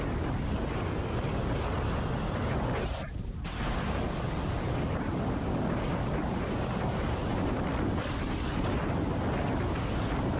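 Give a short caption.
Wind rushing over the helmet-camera microphone of a moving electric scooter.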